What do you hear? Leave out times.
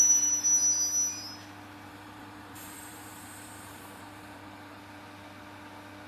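An ER2 electric commuter train running into the platform with a loud rumble and a steady high-pitched squeal from its braking wheels.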